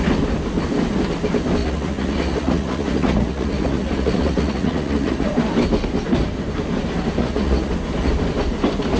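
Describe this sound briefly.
Metre-gauge steam train on the move, heard from a carriage window.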